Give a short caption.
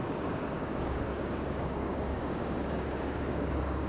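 Fast mountain river rushing over rocks, a steady loud whitewater rush.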